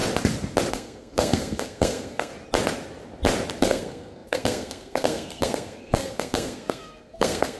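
Multi-shot 'machine gun' firework cake firing a rapid, continuous string of aerial shots: sharp bangs several times a second, each trailing off in a short hiss.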